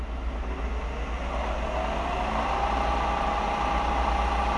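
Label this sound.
milling machine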